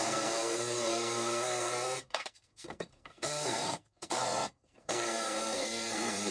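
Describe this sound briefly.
Cordless drill running in a series of short bursts, its pitch sagging in some as the motor takes load, as when driving screws.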